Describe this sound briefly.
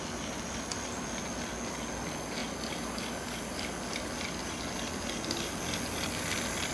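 Motorised plastic toy train running round a plastic track.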